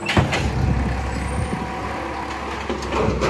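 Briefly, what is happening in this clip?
Recycling garbage truck working at the curb: the engine runs under scattered knocks and clatter.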